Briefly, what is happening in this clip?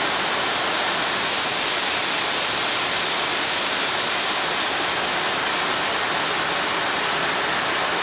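Steam locomotive A428 (built 1909) hissing steadily and loudly as steam escapes beside the front of the engine.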